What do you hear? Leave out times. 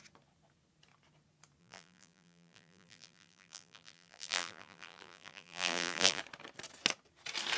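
White protective wrapping being peeled off a power bank by hand, crinkling and rustling.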